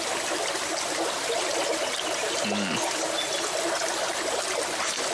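Steady rush of river water flowing. A short, low, falling hum comes about two and a half seconds in, and a single sharp click about four and a half seconds in, while orange peel is torn by hand.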